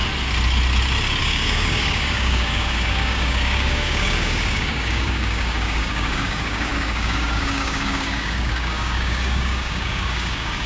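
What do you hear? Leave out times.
Heavy trucks driving slowly past one after another, their diesel engines running with a steady low rumble. Air horns blast over it.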